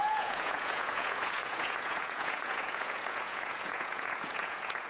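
Large audience applauding, a dense steady clatter of many hands clapping.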